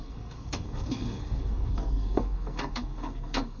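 Hands working an electrical wire along a metal wheel-well housing and wood panelling: a scatter of irregular light knocks and clicks with scraping, and a low rumble in the middle.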